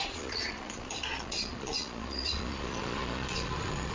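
Metal fork clinking and scraping against a dish in a quick run of short taps while noodles are eaten, some taps ringing briefly. A low steady hum sets in underneath about halfway through.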